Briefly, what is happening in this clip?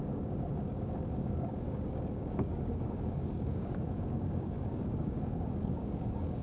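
Light aircraft's piston engine and propeller idling steadily while taxiing.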